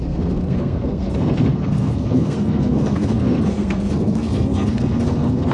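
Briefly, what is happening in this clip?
B-52 bomber cockpit noise.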